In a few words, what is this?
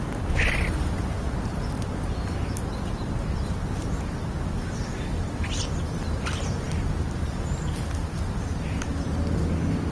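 starling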